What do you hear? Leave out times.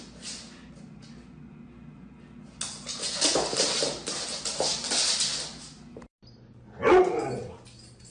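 A dog and cat sparring on a hard floor.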